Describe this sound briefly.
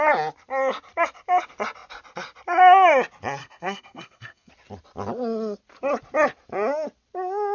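A dog whining and whimpering in a long run of short, arching cries.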